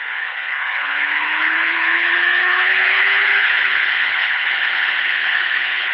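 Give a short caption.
Onboard sound of a sport motorcycle's engine at speed, with wind rushing over the bike-mounted microphone.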